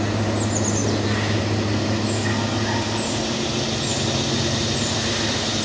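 Outdoor ambience: a steady low hum under an even hiss, with short, faint high chirps repeating about once a second.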